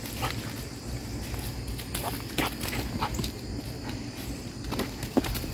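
A small dog scuffling on dry dirt and twigs as it plays with its toys: faint scattered rustles and light clicks, the loudest a little before the end.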